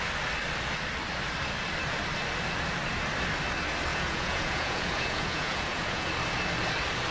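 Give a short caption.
3-rail O gauge model train running on its track.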